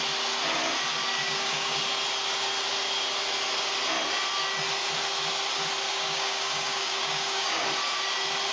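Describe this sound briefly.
DeWalt compact router on a CNC machine spinning a 1/8-inch single O-flute bit at about 16,000 rpm, milling quarter-inch 6061 aluminum plate at a 0.04-inch depth of cut: a steady whine with a constant cutting hiss. A dust-collection vacuum runs along with it.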